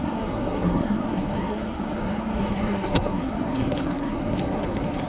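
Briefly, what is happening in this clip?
Computer keyboard typing: scattered keystroke clicks.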